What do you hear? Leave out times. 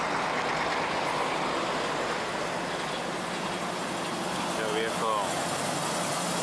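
Mercedes-Benz Actros semi-truck hauling a loaded flatbed trailer.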